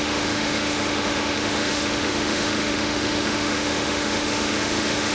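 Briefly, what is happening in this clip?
Gas pressure washer engine running steadily while a BE Whirl-a-Way 14-inch surface cleaner sprays the concrete with a steady hiss.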